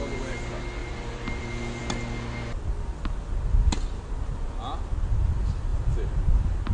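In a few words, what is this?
machine hum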